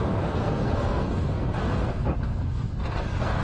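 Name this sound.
skiing wind noise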